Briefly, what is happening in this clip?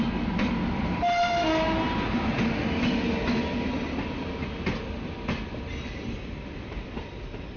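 Passing Indian Railways electric locomotive (WAP-7) and passenger train.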